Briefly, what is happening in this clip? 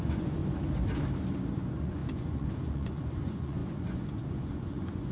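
Airbus A330 cabin noise heard from inside the cabin during the landing roll-out: the jet engines run at low power over the rumble of the wheels on the runway.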